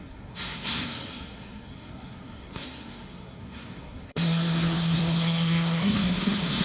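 Fiber laser cutting machine cutting 8 mm steel plate: a loud, steady hiss of assist gas jetting from the cutting nozzle, over a low machine hum that steps up in pitch and later drops back. It starts abruptly about four seconds in, after a quieter stretch of workshop background with a few short hisses.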